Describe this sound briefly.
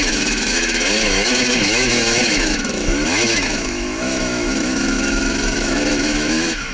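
Yamaha YZ250 two-stroke dirt bike engine revving up and down over and over as the bike picks its way along a rocky single track, with occasional sharp knocks.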